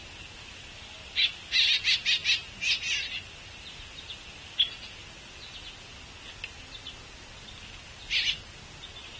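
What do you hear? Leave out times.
Juvenile pileated woodpecker giving short, hoarse begging calls to be fed by its parent.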